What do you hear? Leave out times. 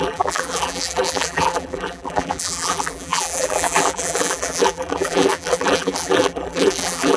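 Ice cubes, frozen matcha and plain ice, being bitten and chewed: rapid, irregular crisp crunching and cracking throughout.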